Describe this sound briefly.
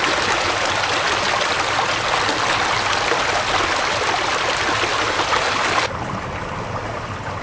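Running stream water recorded on a camcorder's built-in microphone, in several shots cut together.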